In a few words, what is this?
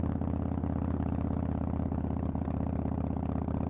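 motorcycle exhaust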